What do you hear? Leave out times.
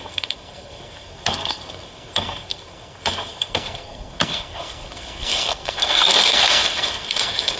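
Hatchet chopping into the trunk of a small standing tree.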